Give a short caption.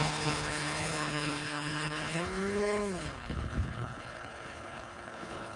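OS Engines 15LA two-stroke glow engine on a model airplane, spun over by an electric starter on the spinner.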